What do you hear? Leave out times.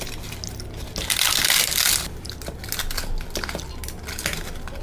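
Close-miked eating of hard-fried puri with curry and chickpeas.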